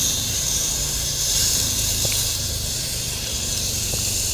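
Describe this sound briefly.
Portable cartridge gas grill hissing steadily, its burner flame under the grill plate and the food on it sizzling; the burner still has enough power on the old gas cartridge. A few faint ticks as a fork turns the food.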